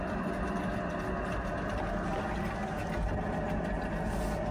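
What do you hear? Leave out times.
Mains water rushing steadily through the pipework and valves as an unvented hot water cylinder refills and repressurises: a continuous hiss with a faint hum.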